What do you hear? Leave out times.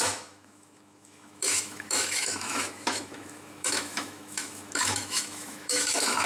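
Metal spoon stirring cooked biryani rice in a pressure cooker pot, with irregular clinks and scrapes of spoon against the pot's metal rim and sides.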